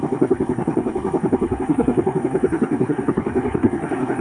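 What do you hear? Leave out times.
Boeing CH-47 Chinook tandem-rotor helicopter flying in to land: a fast, steady chop from its two rotors over the whine of its twin turboshaft engines.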